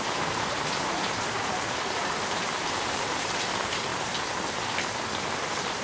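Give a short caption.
Heavy rain falling steadily onto flooded pavement and standing water.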